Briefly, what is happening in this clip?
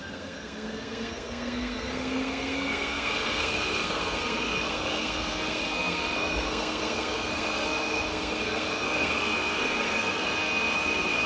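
360 S5 robot vacuum running at max suction.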